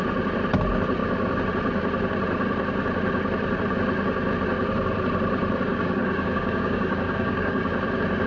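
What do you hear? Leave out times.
Triumph Sprint's three-cylinder engine idling steadily while the motorcycle stands still.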